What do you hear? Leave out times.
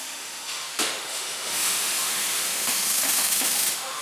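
Workshop clatter of wooden cable-drum assembly: scattered sharp knocks of wood and metal.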